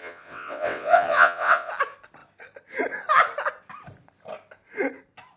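Bursts of laughter in a small room, loudest about half a second in and again about two and a half seconds in, tailing off near the end.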